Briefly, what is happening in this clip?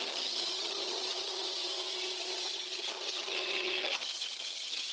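Death metal band playing live, heard loud and harsh through a phone microphone with no bass.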